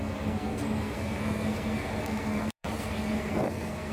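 Car ferry's engines droning steadily while underway, heard from the open deck as a low hum under a wash of noise. The sound cuts out for an instant about three seconds in.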